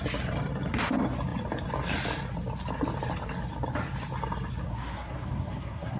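Root beer pouring from a plastic bottle through a funnel into a plastic gallon jug, splashing and trickling. There is a sharp knock about half a second in.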